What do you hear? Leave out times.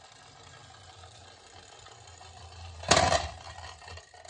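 Small toy bus rolling down a wooden plank.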